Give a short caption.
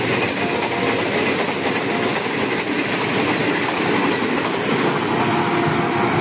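Passenger coaches of the Green Line Express passing at high speed close by: a loud, steady rush of steel wheels running on the rails.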